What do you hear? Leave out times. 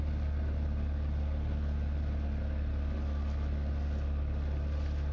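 A small motor driving a kayak along at steady speed: an unchanging low hum with water rushing past the hull.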